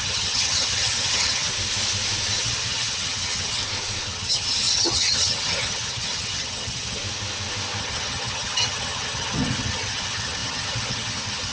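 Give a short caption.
Onion and ginger paste sizzling steadily as it fries in oil in an aluminium kadai, over a steady low hum.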